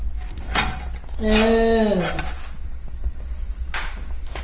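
Metal spatula clinking and scraping against a black frying pan as a cooked pancake is lifted out, a few sharp clicks in all. About one and a half seconds in, a person's voice makes one drawn-out sound that falls in pitch, under a steady low hum.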